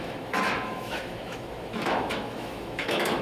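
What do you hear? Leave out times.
Hand file rasping across the steel face of a Model T door latch, taking off its sharp edge, in two long runs of strokes.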